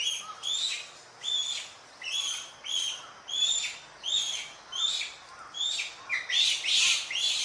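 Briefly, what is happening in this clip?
Japanese macaque (Macaca fuscata) calling.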